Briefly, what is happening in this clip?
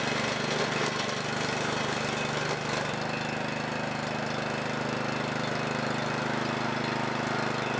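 Walk-behind brush hog's gasoline engine running steadily as the mower is pushed through tall grass and saplings, its blade cutting the brush.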